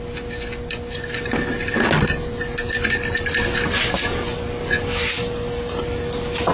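Small clicks, taps and scrapes of metal carburetor parts being handled, with one louder knock about two seconds in, over a faint steady hum.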